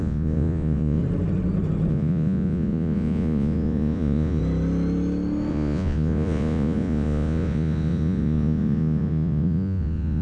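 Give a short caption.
Corvette Z06's V8 engine heard from inside the cabin, running and revving, its pitch rising and falling several times as the car drives off.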